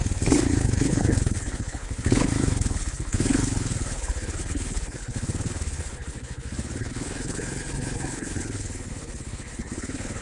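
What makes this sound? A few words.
motorcycle engine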